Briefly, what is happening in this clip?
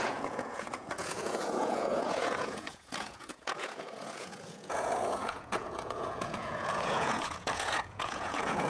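Skateboard wheels rolling on concrete and asphalt, broken again and again by sharp clacks of tail pops, landings and the board hitting the ground.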